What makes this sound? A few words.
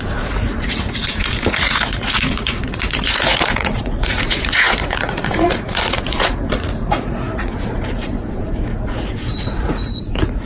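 card pack wrapper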